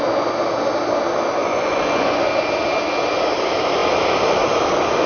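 Electric round-knife cloth cutter running steadily as its spinning circular blade cuts through fabric: an even motor whir with a thin, steady high whine.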